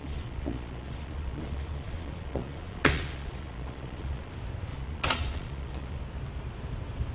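Two short, sharp rasping swishes about two seconds apart from vinyl wrap film being worked on a car hood, over a steady low hum.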